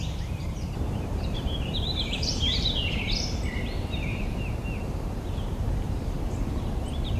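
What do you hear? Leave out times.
Songbirds singing.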